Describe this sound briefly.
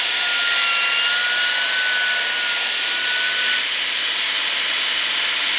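Belt grinder running with a steady whine as a steel horseshoe is ground against its sanding belt.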